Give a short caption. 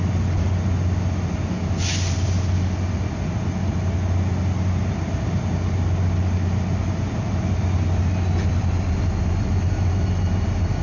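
Korail Mugunghwa-ho passenger coaches pulling slowly away from the platform, a steady low rumble and hum of the moving train.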